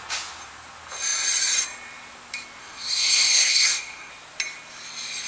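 Flat file rasping against the outer rim of a cast flywheel spinning in a lathe: two longer strokes and several short touches, used to smooth out turning marks on the rim.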